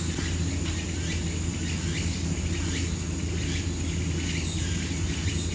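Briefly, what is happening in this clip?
Outdoor background: a steady low hum with faint, scattered high chirps over it. The swimming polar bear makes no clear sound of its own.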